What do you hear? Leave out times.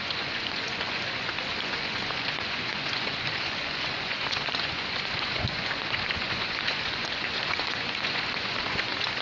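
Rain falling steadily on wet pavement and puddles, an even patter of many small drops.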